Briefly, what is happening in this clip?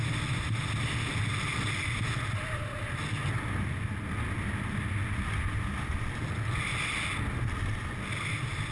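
Skis sliding and scraping over packed snow.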